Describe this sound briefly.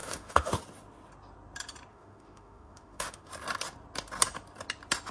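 Utility knife blade cutting and scraping at the seal of a small cardboard toy box, with the box being handled.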